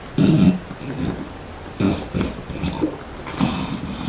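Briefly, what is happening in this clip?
English bulldog breathing noisily and grunting in short, irregular bursts as it sniffs and licks a baby's face.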